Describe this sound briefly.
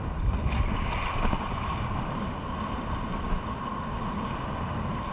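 Steady wind noise on the microphone, with small waves lapping at the lagoon's edge.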